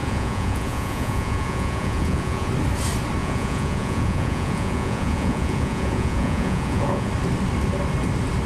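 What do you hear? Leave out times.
Meitetsu electric train running along the line, heard from inside the front car: a steady rumble of wheels on rail with a faint steady whine.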